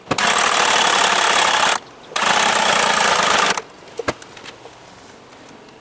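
Starter motor cranking the Jeep Cherokee XJ's engine in two bursts of about a second and a half each, turning the freshly installed WJ power steering pump over to bleed air from the system. A few light clicks follow.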